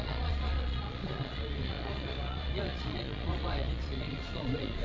椰油村, Koto island - In the convenience store inside
In the convenience store inside, The island's only modern shops